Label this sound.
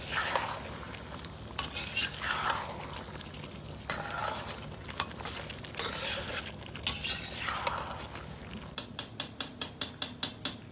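stir-frying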